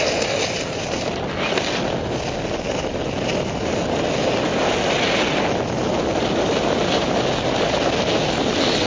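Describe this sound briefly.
Snowboard running over snow: a continuous scraping rush of the board's base and edges on the snow, with hissing surges as the board carves turns, and wind buffeting the microphone.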